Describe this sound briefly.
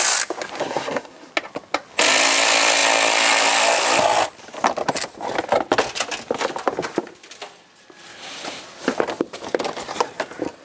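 A power drill runs in a short burst.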